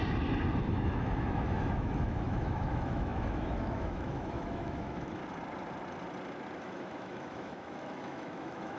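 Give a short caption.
Airliner's engines passing close by, loud, with whining tones sliding down in pitch as it goes past.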